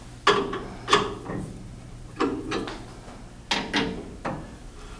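Several sharp metal clicks and knocks in three small clusters, from screwdrivers and hands working the drive pulley (sheave) of a Tormach Speeder head as it is tightened and turned by hand.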